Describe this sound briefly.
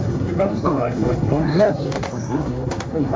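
Passengers chatting inside a vintage AEC Regal IV RF single-deck bus, over the steady low drone of the bus's diesel engine and running gear.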